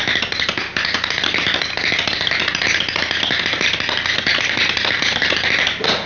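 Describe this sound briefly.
Tap shoes with metal taps striking a hard floor in an improvised tap solo: a fast, unbroken stream of taps for most of the time.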